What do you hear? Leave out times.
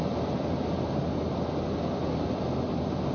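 Steady cabin noise of a jet airliner climbing after takeoff: engine and airflow noise, even and unbroken, heard from inside the passenger cabin.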